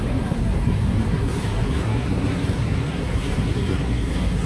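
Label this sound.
traffic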